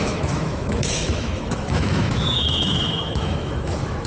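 A ball bouncing and being struck on an indoor court in a hall, with a few sharp knocks, the loudest about two seconds in. A steady high-pitched tone sounds for about a second near the middle.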